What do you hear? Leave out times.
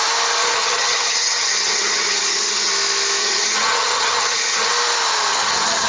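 Corded electric drill spinning a pen-mill trimming bit while a wooden pen blank with a glued-in brass tube is pressed onto it, the cutter scraping the wood and brass square.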